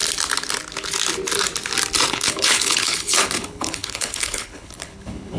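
Foil wrapper of an NBA Hoops trading card pack crinkling as it is torn open by hand: a dense run of crackles that thins out and quietens about four seconds in.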